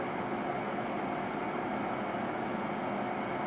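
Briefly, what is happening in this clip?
Toaster reflow oven running with a steady hum while it heats a circuit board through the soak stage toward reflow.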